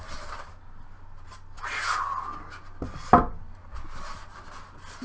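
Styrofoam packing pieces rubbing and scraping against each other as the foam case is handled and pulled open, with a single knock about three and a half seconds in.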